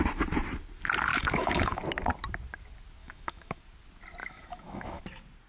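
Water splashing and sloshing against a GoPro camera housing on a boat's hull as it breaks the surface and goes under again, with a loud burst at the start and another about half a second in. After that, quieter muffled underwater sound with scattered clicks.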